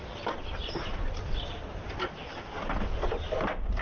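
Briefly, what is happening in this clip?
Hand tools from a socket set clinking and tapping on metal while a rotary lawnmower's blade is being unbolted and changed.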